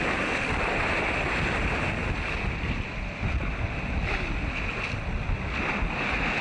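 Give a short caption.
Steady wind buffeting the microphone over the rush of waves, aboard a sailing ketch under way at sea.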